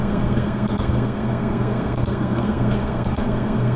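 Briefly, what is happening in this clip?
Irregular clicks of a computer mouse and keyboard, coming singly and in small clusters, over a faint low hum.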